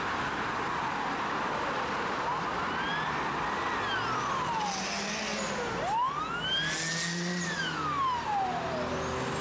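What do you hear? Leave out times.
Steady traffic on a busy multi-lane city road: engines and tyres of passing cars and trucks.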